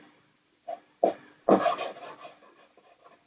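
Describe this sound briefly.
Black marker pen drawing on paper: about four short, scratchy strokes, spread out, the third the longest.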